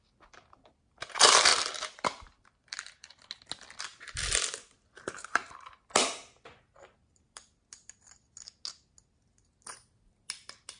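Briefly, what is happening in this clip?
Small plastic toys and cases handled close to the microphone: scattered clicks, taps and scrapes of hard plastic.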